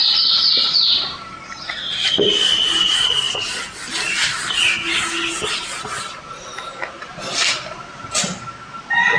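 Birds chirping and calling: a quick run of four falling chirps, then a long high whistle about one and a half seconds in. A rooster starts to crow near the end, and a whiteboard is wiped with soft rubbing.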